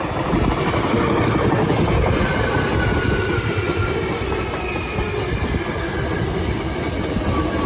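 Hankyu 8300 series electric train passing close by: wheels clattering and rolling on the rails, getting louder over the first second or two. A whine from its Toyo Denki VVVF inverter and traction motors, several thin tones together, falls slowly in pitch through the rest of the pass.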